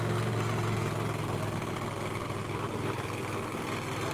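Monster truck engine running steadily at low revs, a deep, even engine note with no revving.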